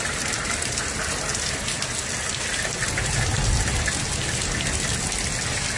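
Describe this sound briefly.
Steady rain falling, a dense patter of drops.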